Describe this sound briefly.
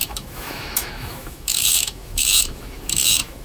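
Handheld wireless CNC pendant (XHC WHB04B-4 handwheel) being worked by hand: faint, quick runs of clicks from its detented jog dial being turned, in short bursts.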